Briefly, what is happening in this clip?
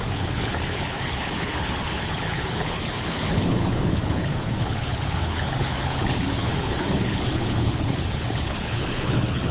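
Fish deep-frying in a pot of hot oil on a portable propane camp stove: a steady sizzle.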